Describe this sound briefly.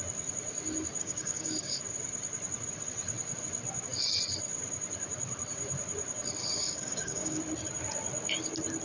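Insects trilling steadily at a high pitch.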